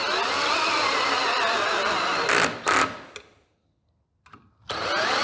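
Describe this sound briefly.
Cordless drill driving number 12 wood screws into a wooden plank. It runs in three bursts.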